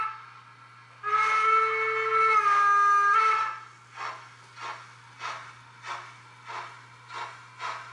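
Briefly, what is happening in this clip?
Sound-equipped model steam locomotive on a Märklin layout: a brief hiss of steam, a short whistle blast.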